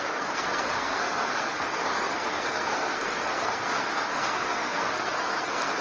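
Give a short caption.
Steady rain falling on a garage roof: a dense, even patter of drops that does not let up.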